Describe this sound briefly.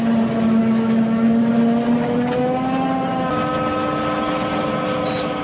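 John Deere 8400i self-propelled forage harvester running under load while chopping maize, a steady, loud machine whine over a rushing noise, with a tractor running alongside.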